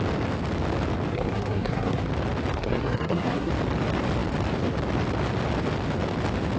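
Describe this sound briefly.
Steady, loud wind rush over the microphone of a motorcycle riding at speed, blended with the running noise of the bike.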